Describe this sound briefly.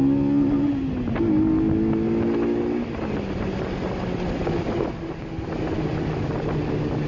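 Honda Integra DC5 Type R's 2.0-litre four-cylinder i-VTEC engine heard from inside the cabin under hard acceleration.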